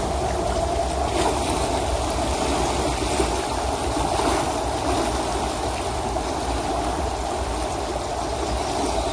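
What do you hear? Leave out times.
The Logan River running over choppy shallows: a steady, even rush of flowing water.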